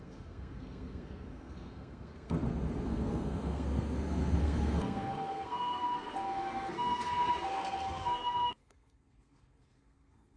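A Japanese ambulance's two-tone siren alternating between a higher and a lower note about every half second, heard over loud city street traffic. It starts about halfway in and cuts off suddenly near the end.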